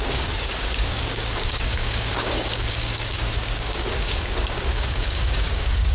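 Water sprayed from an elephant's trunk, falling and spattering on the ground in a steady rain-like patter.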